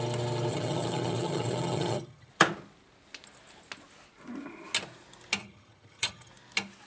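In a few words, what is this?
toroid winder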